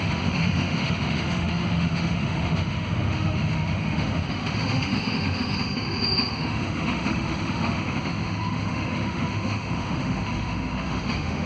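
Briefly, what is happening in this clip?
Inside a city bus: steady engine and road rumble with the faint whine of a ZF Ecomat automatic gearbox.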